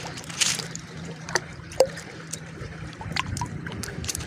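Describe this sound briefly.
Water sloshing and trickling as a plastic basket is worked in shallow river water to sift out kupang clams.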